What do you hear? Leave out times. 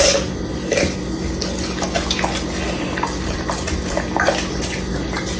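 A pit bull-type dog licking and gnawing at a whole raw chicken, with scattered sharp clicks and knocks as it mouths the carcass.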